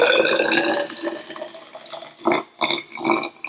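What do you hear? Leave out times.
Copper sulfate solution poured from a small bottle into a plastic graduated cylinder.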